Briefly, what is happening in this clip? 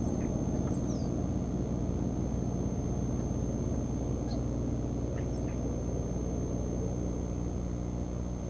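Nest-camera microphone ambience.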